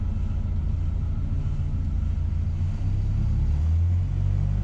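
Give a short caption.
Allis-Chalmers C50 forklift's propane engine running and being revved, its pitch rising and falling as the forklift is worked.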